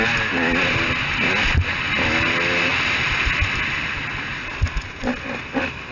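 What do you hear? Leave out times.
KTM 200 XC-W two-stroke dirt bike engine revving up and down again and again under riding.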